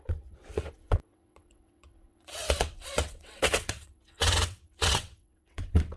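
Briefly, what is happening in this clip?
Parts of a Makita JR3070 reciprocating saw being put back together by hand: scattered clicks, knocks and rattles of housing and metal parts.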